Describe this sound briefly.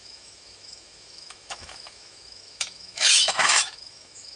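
Crickets chirping steadily in the background, with a few soft clicks and knocks.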